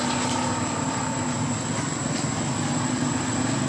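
Steady low engine rumble of a running vehicle, with a thin, steady high-pitched tone above it and a few faint ticks.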